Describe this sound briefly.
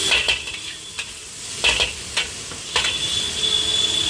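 Hot oil sizzling in a large street-food wok.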